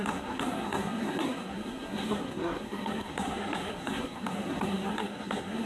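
Basketball being kept spinning on a fingertip, with light, fairly regular ticks about three a second, over a steady low background hum.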